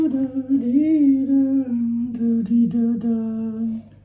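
A person humming a slow, wavering tune that settles into one long held note for about the last two seconds, then stops abruptly.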